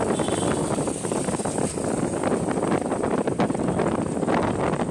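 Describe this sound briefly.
Wind buffeting the microphone of a handlebar-mounted camera on a moving bicycle: a steady, loud rushing noise, with road traffic under it.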